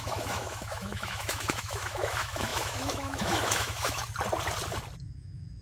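Water splashing and sloshing as large fish thrash in shallow muddy water, a dense run of splashes that cuts off suddenly about five seconds in.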